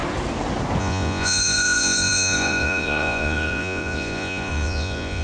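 A bell-like ringing starts suddenly about one and a half seconds in. It is loud for about a second, and then a couple of its tones hang on, fading, for a few more seconds, over low outdoor background noise.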